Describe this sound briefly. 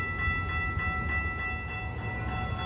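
Metra bilevel commuter cars rolling past and pulling away, a low rumble that eases as the train draws off, with steady high-pitched tones held throughout.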